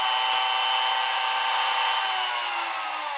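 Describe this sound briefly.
A late-1960s General Electric D4M47 hand mixer's motor running at its top "whip" speed with a steady whine, the beater spinning unloaded in the air.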